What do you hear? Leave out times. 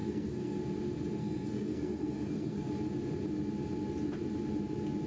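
Boeing 787-9 cabin noise while taxiing after landing: a steady low rumble of engines at idle and air handling, with a faint steady whine above it and a few light clicks.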